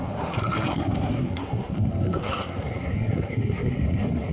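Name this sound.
e-bike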